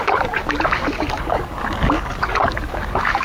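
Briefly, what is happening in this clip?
Kayak paddle dipping and pulling through calm water, stroke after stroke, with irregular splashes and drips of water running off the blades.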